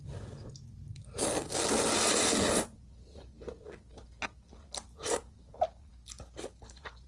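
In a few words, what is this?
eating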